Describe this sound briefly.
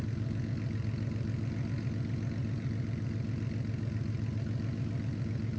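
Porsche 964's air-cooled flat-six idling steadily, its exhaust running through a Fabspeed cup pipe (primary muffler bypass) and a Dansk G-pipe.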